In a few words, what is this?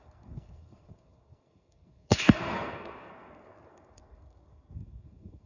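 rifle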